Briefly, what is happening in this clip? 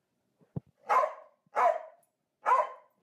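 A small dog barking four sharp times at a larger dog during rough play-fighting.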